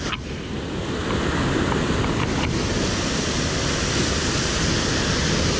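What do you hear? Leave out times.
Rushing water of a mountain stream pouring over a small waterfall and cascades, a steady loud hiss.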